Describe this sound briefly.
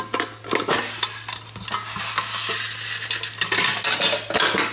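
Slime being peeled from a plastic mold and squished by hand: scattered sticky pops and crackles.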